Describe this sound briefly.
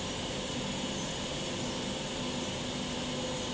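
Inline PCB cleaning machine running: a steady loud hum and hiss with a few constant tones.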